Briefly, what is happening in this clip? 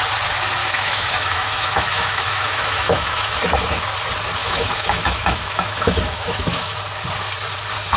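Chopped onion, garlic and tomato sizzling in a frying pan while a spoon stirs and scrapes, with scattered clicks of the spoon against the pan.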